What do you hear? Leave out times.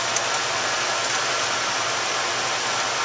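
Steady rush of rack-mounted servers' cooling fans.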